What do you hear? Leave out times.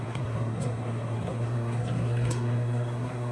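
Close-up sounds of someone eating with their fingers: chewing and wet mouth noises with scattered sharp ticks, over a low steady hum.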